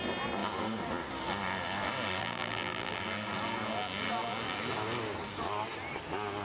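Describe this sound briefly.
Sidecar motocross outfits racing on a dirt track, their engines revving up and down as they pass.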